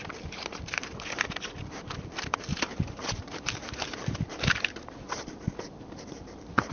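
Painter's tape being peeled off a wooden board and crumpled in the hands: an irregular run of crackling and rustling with small sharp ticks.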